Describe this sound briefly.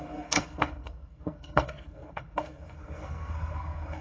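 Irregular plastic clicks and knocks as the opened plastic ear-cup shells of a Rexus gaming headset are handled and pulled apart, over steady background noise.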